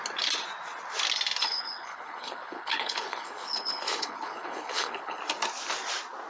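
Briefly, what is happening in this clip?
Sharp clicks and knocks of steel wheel bolts being worked loose by hand on a jacked-up van wheel.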